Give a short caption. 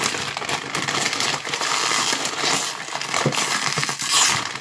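A foil-lined chip bag crinkling and crackling as it is handled and opened by hand.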